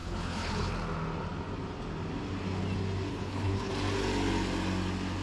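Motor vehicle engine running steadily, a continuous hum over street traffic noise.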